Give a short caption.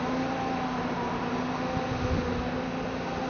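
Steady mechanical hum from a running motor, holding one constant pitch.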